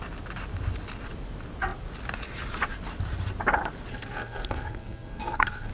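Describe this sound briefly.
Pages of a thick paper catalog being flipped.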